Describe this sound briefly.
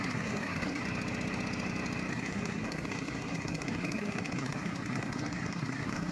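Victa Sports 160cc two-stroke lawn mower engine running steadily at a constant speed, with an even rapid firing beat.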